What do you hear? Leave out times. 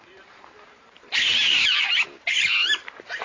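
Hamadryas baboons screaming again and again, high-pitched calls that slide down in pitch.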